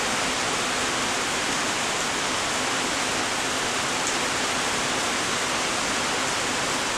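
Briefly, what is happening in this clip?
Light rain falling steadily: an even, continuous hiss of many raindrops, with one brief sharp tick late on.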